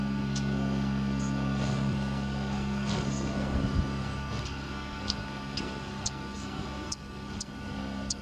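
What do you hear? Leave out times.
Hummingbird chip calls.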